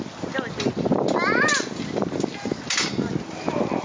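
Rattling and handling noise as a black metal arch arbor frame is lifted and shifted by hand, with a couple of sharp knocks. About one and a half seconds in, a young child gives a brief high-pitched call that rises and falls.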